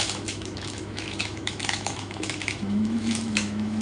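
A knife cutting through the crispy top crust of a freshly baked honey-cake sheet: a run of small, irregular crunching crackles.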